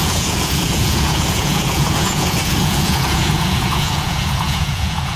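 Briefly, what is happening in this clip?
Passenger train running along the adjacent track: a steady rumble that slowly fades as the train moves away.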